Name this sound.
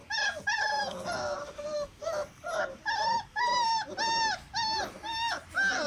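puppy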